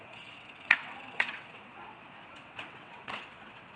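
Mountain bikes rolling along a path with rattling, and three sharp knocks at about one second, a second and a half and three seconds in.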